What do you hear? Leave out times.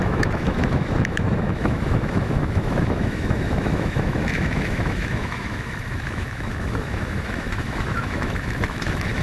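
Wind rushing over the microphone of a camera on a mountain bike riding dirt singletrack, mixed with the rattle of the tyres and bike over the rough ground.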